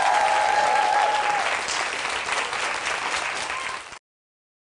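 Audience applauding, with voices cheering over the clapping in the first second or two. The applause cuts off abruptly about four seconds in.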